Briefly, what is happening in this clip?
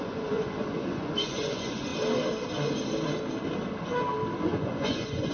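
Gulflander diesel railmotor and its trailer car running past on the rails: engine running and steel wheels rolling along the track in a steady rumble.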